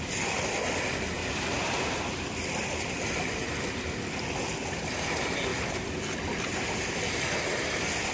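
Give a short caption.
Sea waves washing against shoreline rocks, a steady rushing noise that swells and eases gently, with some wind on the microphone.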